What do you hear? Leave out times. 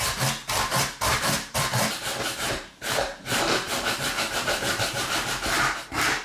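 Sandpaper rubbed by hand along an old wooden knife handle, a scratchy rasp.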